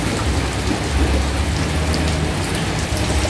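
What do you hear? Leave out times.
Rain falling steadily on the surfaces around a house, an even hiss with scattered drop ticks.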